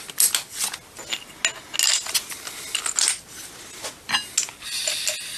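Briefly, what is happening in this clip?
Metal-on-metal clicks and clinks of steel tool parts being handled: a bit and a cut-down socket being fitted into the nose of a pneumatic air hammer, in irregular taps with short pauses.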